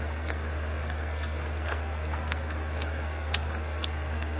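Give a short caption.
Eating sounds from a person eating rice and pork curry by hand: scattered soft clicks and smacks of chewing and of fingers working the food on the plate. A steady low hum runs underneath and is louder than the eating.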